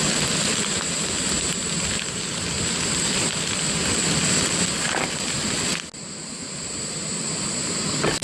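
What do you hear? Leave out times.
A steady crackling, sizzling hiss, cut into several short clips that change abruptly, with a few sharp clicks and knocks.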